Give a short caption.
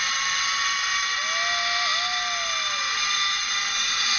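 Zipline trolley pulleys running fast along a steel cable, with wind rushing over the microphone. A loud whine rises in pitch as the rider picks up speed and falls again as the trolley slows.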